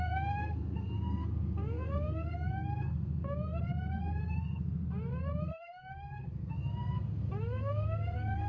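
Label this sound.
siren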